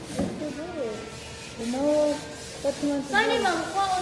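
Cloth wiping a glass window pane: rubbing with a few squeaks that bend up and down in pitch, the longest near the end.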